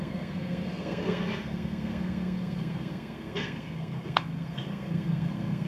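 M8 × 1.25 hand tap being turned into a drilled-out exhaust bolt hole in a cast engine flange: a few faint metal scrapes and one sharp metallic click about four seconds in, over a steady low motor hum in the background.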